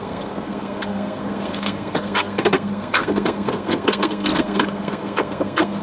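Metal clanks and clicks as a metal pump part and its clamp are handled and repositioned on a steel welding table, with a cluster of sharp knocks just before two and a half seconds in and scattered clicks after it, over a steady low hum.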